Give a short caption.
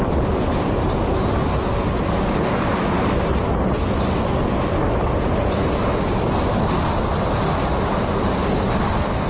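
Motorcycle cruising at steady road speed: a steady engine note under heavy wind rush on the microphone.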